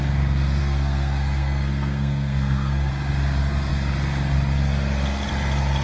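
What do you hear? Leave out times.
Komatsu PC27MR-2 mini excavator's diesel engine running steadily while the machine swings its upper structure and works the boom and bucket.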